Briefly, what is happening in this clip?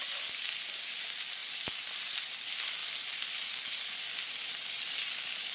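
Mackerel fish frying in hot oil in a pan.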